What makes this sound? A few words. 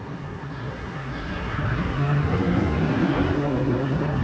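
ambient noise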